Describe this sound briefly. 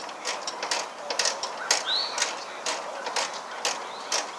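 Hand socket ratchet clicking in short runs as the bolts of a new mower-deck blade spindle are tightened. A bird chirps several times.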